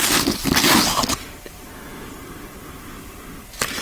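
Rustling handling noise from cosmetic products being handled close to the microphone for about a second and a half. A quiet stretch of about two seconds follows, and the handling noise starts again near the end.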